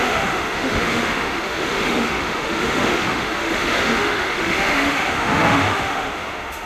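An Israel Railways passenger train running through the station at speed without stopping: a loud, steady rush of wheel and coach noise that tails off over the last second or so.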